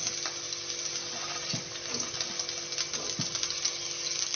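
Vegetables (carrot, beans, freshly added capsicum and shredded cabbage) sizzling in hot oil in a steel kadai: a steady hiss with scattered crackles.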